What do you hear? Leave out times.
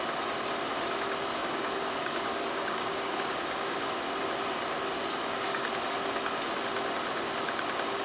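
Steady mechanical hum and hiss with a few fixed tones and no separate events. It is background noise on the transfer of a silent film, not the sound of the welding or crane work shown.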